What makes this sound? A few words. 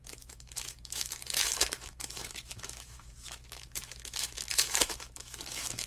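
foil wrapper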